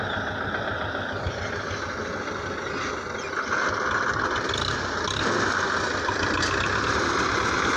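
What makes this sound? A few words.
tractor engine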